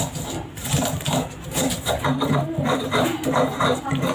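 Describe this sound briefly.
Stone pestle grinding spices into a paste in a stone mortar (Indonesian cobek and ulekan).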